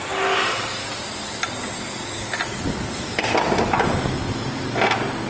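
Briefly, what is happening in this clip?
Motorcycle assembly-line din: a steady hiss with about a dozen short, irregular bursts of louder hissing and clatter.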